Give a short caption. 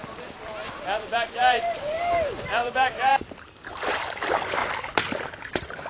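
Water splashing and churning as a saltwater crocodile lunges into a pond and swims off.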